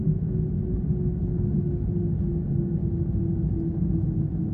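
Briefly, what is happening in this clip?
Cabin noise of an ATR turboprop airliner rolling on the runway after landing: a steady low engine and propeller rumble.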